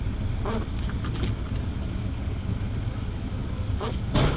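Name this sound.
car interior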